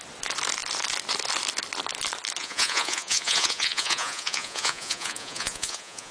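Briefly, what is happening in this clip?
Foil Pokémon TCG booster pack wrapper crinkling and tearing as it is opened by hand.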